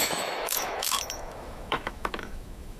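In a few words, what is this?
rifle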